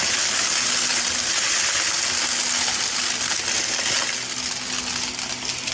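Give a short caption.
Shark upright vacuum cleaner running on carpet with a steady motor drone.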